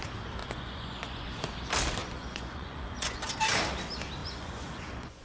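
Steady outdoor background noise with a few knocks and a short creak of a door, then a quieter room sound near the end.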